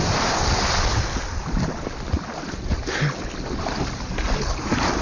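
A person plunging into lake water: a loud splash at the start, then water churning and sloshing right at the microphone, with buffeting rumble.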